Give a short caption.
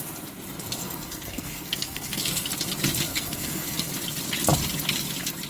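Outdoor shower running.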